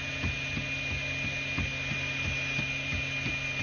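3D printer running: a steady motor and fan hum with a thin high whine and faint ticks about three times a second, the stepper motors making short jerky moves instead of smooth infill, a fault the owner traces to G-code from Slic3r.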